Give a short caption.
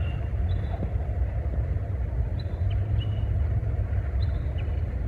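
Scattered short, thin whistled songbird notes, single or in pairs that step down in pitch, over a steady low rumble.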